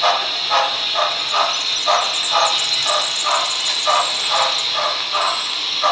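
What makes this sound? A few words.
model train sound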